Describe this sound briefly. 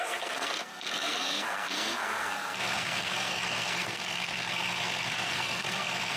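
Engine sound of a miniature model tractor running and revving, across several short clips cut together.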